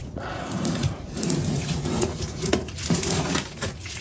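Irregular rustling and soft clicks of handling noise as the phone is moved about inside the small aircraft cabin.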